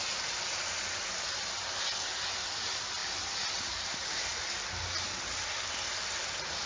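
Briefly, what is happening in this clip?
Onion-puree masala with ginger, green chillies and garlic frying in oil in a nonstick kadai, a steady sizzle, stirred and scraped with a silicone spatula. The paste is being cooked in the oil until done.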